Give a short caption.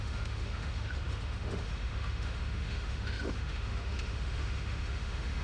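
1964 International Harvester B275's 2.3-litre four-cylinder diesel engine running steadily under load, pulling a two-furrow trailed plough through the soil.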